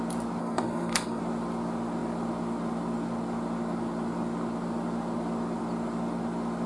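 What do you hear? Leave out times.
A steady low hum with a faint higher whine. Over it come a few small clicks and taps of parts and tools handled on the workbench.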